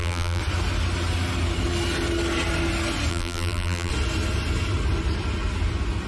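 Steady low rumble with a faint hiss over it, unbroken background noise with no distinct events.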